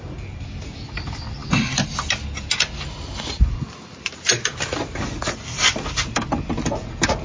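A metal wrench clinking and knocking against engine parts in a run of irregular sharp clicks, as a serpentine belt tensioner is being bolted on.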